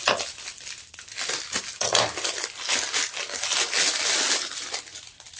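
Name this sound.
plastic bag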